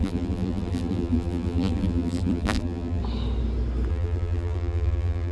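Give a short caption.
SANY excavator's diesel engine running steadily with the hydraulics working, heard inside the operator's cab. A few sharp clicks and knocks.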